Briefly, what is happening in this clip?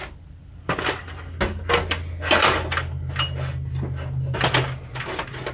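Plastic projector housing being fitted back together.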